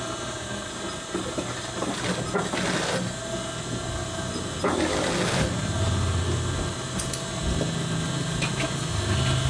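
Industrial sewing machine running, its motor humming steadily, with a few short noisy stretches and sharp clicks as fabric is stitched and handled under the needle.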